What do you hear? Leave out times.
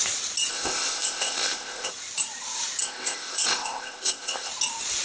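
A young Sri Lankan elephant grazing, tearing up grass: irregular sharp snaps and rustles over a steady high hiss.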